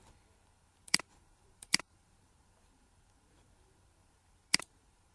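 Computer mouse clicks: a single click about a second in, a quick pair just before two seconds and another quick pair near the end, over faint room hiss.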